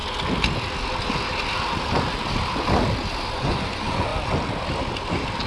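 Wind buffeting the microphone of a camera riding on a moving mountain bike, a gusty low rumble mixed with tyre noise on asphalt.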